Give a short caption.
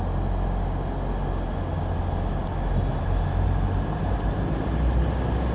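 Steady low engine rumble.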